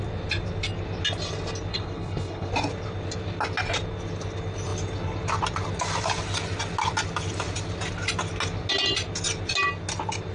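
Steel spoon scraping and tapping inside a steel mixer-grinder jar to knock a ground paste out into an aluminium pot: scattered sharp metallic clinks, coming thick and ringing near the end. A steady low hum runs underneath.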